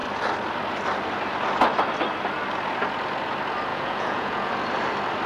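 Steady outdoor background noise picked up by a camcorder microphone, with a few short clicks about one and a half seconds in.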